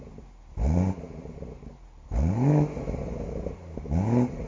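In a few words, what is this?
car engine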